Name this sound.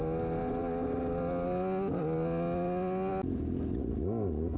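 motorcycle engine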